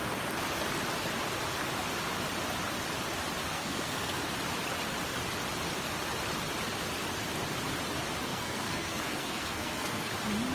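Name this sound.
stream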